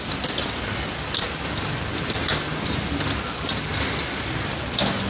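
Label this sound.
clicks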